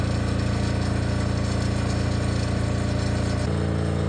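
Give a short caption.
Mosa GE 6000 SX/GS welding generator's single-cylinder Yanmar diesel engine running steadily at constant speed, an even, loud drone measured at about 83 dB close up. It is running on GTL fuel, on which the owner finds it runs quieter.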